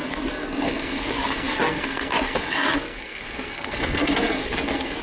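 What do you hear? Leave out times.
Mountain bike riding on a dirt trail: the rear freehub buzzes steadily while coasting, and the tyres roll over rough ground with scattered knocks and rattles from the bike.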